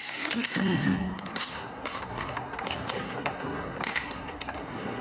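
Metal rope-rescue hardware (carabiners and a rope-grab pulley) clinking a few times near the start as it is clipped onto a rope. After that comes quieter rope handling.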